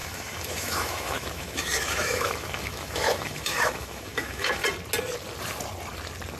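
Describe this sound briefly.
Metal spatula stirring and scraping chicken and potato curry in a metal pan, the thick gravy frying and sizzling in oil that has separated out, the sign the masala is cooked through.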